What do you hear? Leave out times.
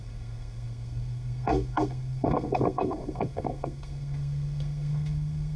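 A camera on its tripod being picked up and set down closer.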